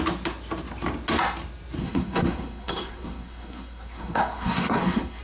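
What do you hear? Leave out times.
Hard plastic parts of a rice dispenser knocking and clattering as they are handled and fitted together.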